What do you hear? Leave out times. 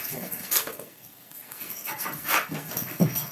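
A bichon frise and a bull terrier playing together.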